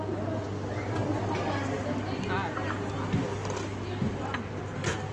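Background chatter over a steady low hum in a busy eatery, with two sharp metal clinks near the end from a serving ladle against the stainless-steel buffet tubs.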